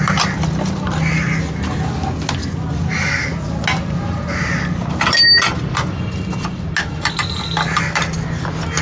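Metal clinks and knocks of a socket wrench and T-bar being worked on bolts under a car. The loudest is a ringing metallic clatter about five seconds in. A crow caws repeatedly in the background, about once a second.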